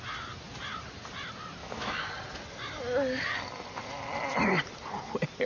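Birds calling in outdoor woodland ambience: short chirping calls through the first half and a louder call about three-quarters of the way in.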